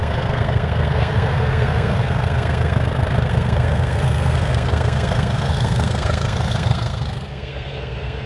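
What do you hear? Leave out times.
Diesel locomotive engines running hard as trains pass, heard in several short clips cut one after another, with a steady low engine drone.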